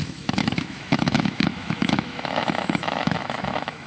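Aerial fireworks shells bursting in quick succession: a loud bang right at the start, then a rapid string of booms with a patch of crackling stars, thinning out near the end.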